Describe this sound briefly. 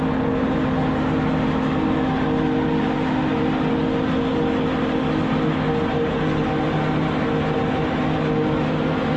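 Swaraj 969 tractor running steadily under load, driving a four-row silage cutter through standing maize: a constant engine drone with the cutter's rushing noise over it.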